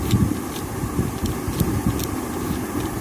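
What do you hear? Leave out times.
Plastic tiles of a 15-number sliding puzzle being pushed along their track, giving a dozen or so light, irregular clicks. A steady low background rumble runs underneath.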